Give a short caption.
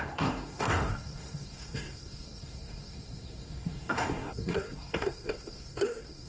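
Steel tool-chest drawers being pulled open and pushed shut, with a few sharp knocks and clatters.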